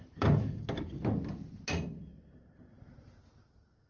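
Steel horse-trailer door being unlatched and swung open: the latch bar and door give three metallic clanks in the first two seconds, then the sound fades away.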